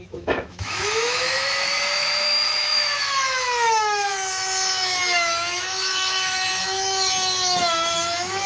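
Trim router switched on about half a second in, after a couple of short knocks. Its motor whine rises in pitch as it spins up, then sags and settles lower as the bit cuts into the wood in the jig.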